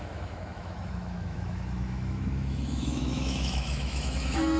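Vehicle engine running and rising in pitch as it accelerates. About four and a half seconds in, a Kenworth T660 semi's Grover 1609 air horn starts blowing a steady chord of several tones, the loudest sound.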